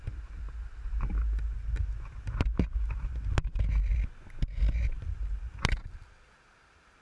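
Handling noise on the quadcopter's onboard camera: a low rumble with several sharp knocks as the drone is moved and set down on river rocks, its propellers not running. The noise dies away about six and a half seconds in, leaving a faint steady hiss.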